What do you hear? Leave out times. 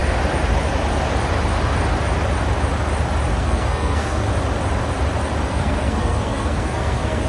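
City street traffic at an intersection: a steady hum of engines and tyres with a deep rumble.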